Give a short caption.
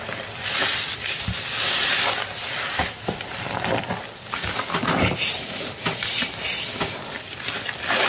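Gloved hands squeezing and squishing sponges soaked in wet, bubbly paste: a string of separate wet squelches.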